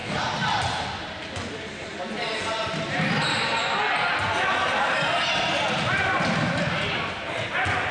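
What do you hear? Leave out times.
Many players talking and calling out at once, with balls bouncing and thudding on the hard floor of a large sports hall, the whole mix echoing in the hall.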